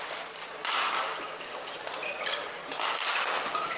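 Badminton rally: racket strings striking a shuttlecock with sharp cracks, one about a second in and a quick cluster about three seconds in, with short squeaks of shoes on the court floor in between.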